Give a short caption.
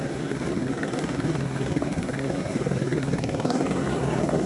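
Helicopter approaching.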